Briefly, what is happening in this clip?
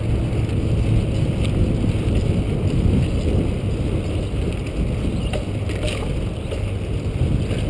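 Bicycle riding along a paved trail.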